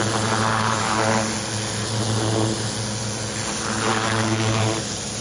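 Greenworks cordless pressure washer running: a steady hum from its electric pump motor under the hiss of the water jet spraying a landscape edging stone.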